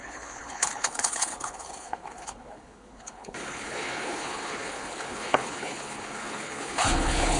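Tokens clinking as they drop into a self-service car-wash machine. Then the wash bay's pump starts with a steady hiss, and about three-quarters of the way through the high-pressure foam lance sprays loudly onto a motorcycle.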